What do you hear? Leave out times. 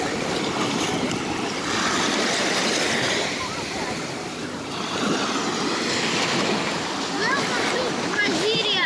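Small waves washing onto a sandy beach.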